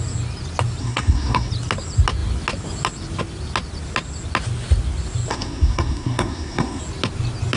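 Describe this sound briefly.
A hammer pounding the tops of bamboo stakes to drive them into the ground.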